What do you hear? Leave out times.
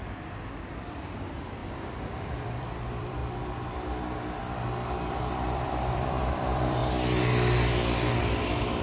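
A road vehicle passing on a city street.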